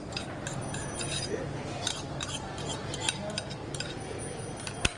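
Metal fork scraping and clinking against a cast-iron sizzling plate: a quick run of short scrapes and clicks, with one sharper clink about five seconds in.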